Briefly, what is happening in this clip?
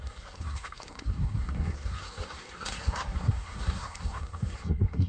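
Water rushing and splashing along the hull of a small sailboat under sail, over a gusty low rumble of wind on the microphone.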